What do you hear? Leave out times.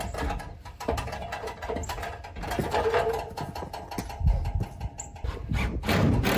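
Scattered knocks and clanks from handling saw blades on an aluminium extension ladder against steel barn siding.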